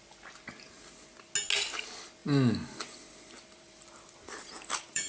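Knife and fork clinking and scraping on a plate as food is cut and picked up, with a few sharp clinks, the loudest about one and a half seconds in. A short voice sound falling in pitch about two and a half seconds in.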